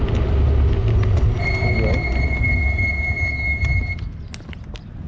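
Low engine rumble of a garbage truck, with a steady high squeal lasting about two and a half seconds in the middle. The rumble falls away about four seconds in.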